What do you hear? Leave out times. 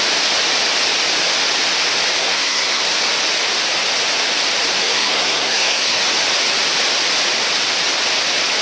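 Whitewater of a river rapid rushing steadily through a hole, a loud, even noise with no breaks.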